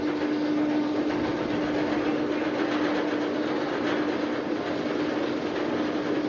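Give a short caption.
Steel roller coaster and its ride machinery: a steady mid-pitched hum over a continuous rumbling rush of noise.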